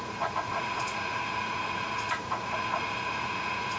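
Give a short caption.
An energised linear servo motor axis holding position, giving off a steady high whine of several tones, with a few light clicks.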